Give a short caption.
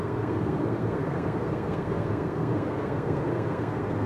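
Steady road and engine noise of a car driving at speed, heard from inside the cabin, unchanging throughout.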